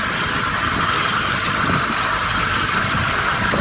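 Steady drone of a motorized bangka (outrigger boat) under way on open water, its engine running evenly under a constant rush of wind and water.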